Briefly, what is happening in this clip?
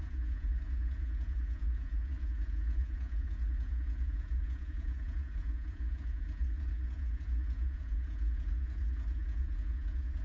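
Motorcycle engine idling steadily while the bike stands still, with most of its sound deep and low.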